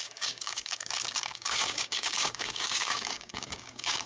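Foil trading-card pack wrapper crinkling as it is torn open by hand: an irregular run of crackles, loudest around the middle.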